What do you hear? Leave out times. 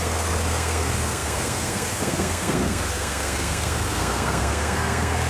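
Longtail boat engine running steadily under way, with water and wind rushing past.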